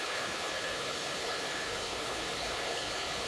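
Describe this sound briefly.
Handheld hair dryer running steadily, a constant rush of air with a steady high whine.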